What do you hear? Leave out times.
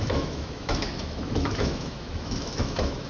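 Stainless-steel column still running: boiling wash surging and splashing across the plates behind the sight glasses.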